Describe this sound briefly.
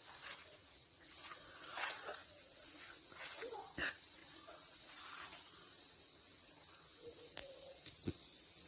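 Steady high-pitched insect drone of chirring insects.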